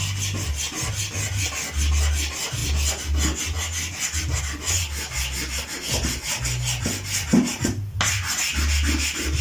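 A brown soft pastel stick rubbed quickly back and forth on paper, colouring in: a run of fast, scratchy strokes with a brief pause about three-quarters of the way through.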